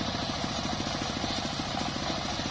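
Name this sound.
circular saw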